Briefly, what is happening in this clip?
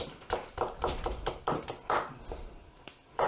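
Dimpled-blade kitchen knife chopping onion on a wooden cutting board.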